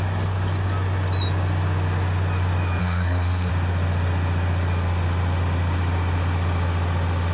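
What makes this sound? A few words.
bulldozer engine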